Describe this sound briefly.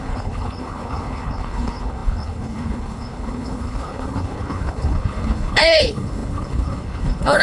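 Wind and road noise from riding a bicycle on a paved road: a steady low rumble with a steady hum underneath.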